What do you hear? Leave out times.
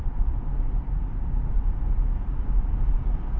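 Road noise inside a car cruising on a concrete freeway: a steady low rumble of tyres on the pavement and the engine.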